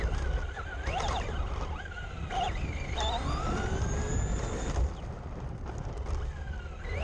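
Traxxas RC car's motor whining, rising and falling in pitch several times as it speeds up and slows. Under it is a steady low rumble of the car's wheels and chassis on rough pavement, heard from a camera mounted on the car.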